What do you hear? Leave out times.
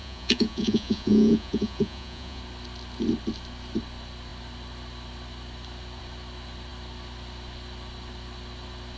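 Hard disk drive spinning up with a brief rising whine.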